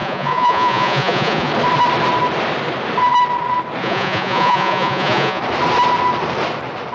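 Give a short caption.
ASDIC sonar pinging.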